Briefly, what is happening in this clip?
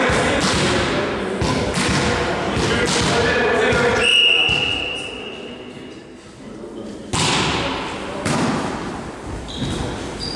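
Volleyball play in a large gym: thuds of the ball being struck and bouncing on the wooden floor, shoes on the floor and players' voices.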